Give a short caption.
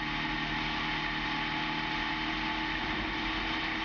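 Spec Racer Ford's four-cylinder engine running hard on track, heard onboard through a constant rush of wind in the open cockpit.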